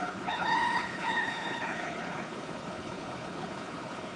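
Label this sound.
rooster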